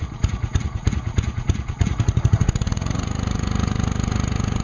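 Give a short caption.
Honda GCV190 single-cylinder engine on a Ryobi gas pressure washer, cold-started on choke.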